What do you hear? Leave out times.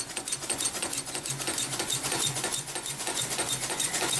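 7¼-inch gauge Corpet-Louvet 0-6-0 tank steam locomotive running on compressed air on a test stand, its cylinders giving a fast, even train of exhaust beats over the clatter of its rods and valve gear.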